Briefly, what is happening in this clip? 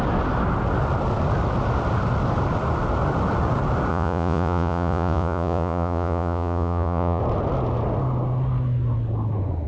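Motorcycle riding at road speed, recorded on the rider: a steady wind rush over the engine's hum.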